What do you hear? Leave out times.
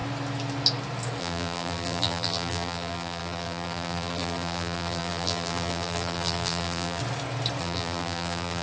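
Egg rolls deep-frying in hot oil in a stainless steel pot.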